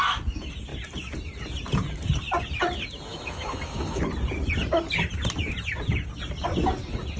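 A flock of chickens clucking, many short calls scattered through, with a louder call right at the start.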